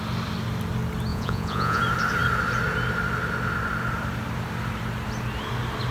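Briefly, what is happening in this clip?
Slow, deep breaths.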